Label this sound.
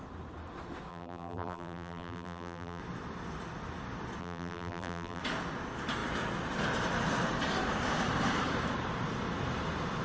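tornado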